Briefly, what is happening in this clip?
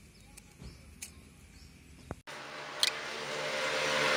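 A motor vehicle passing by.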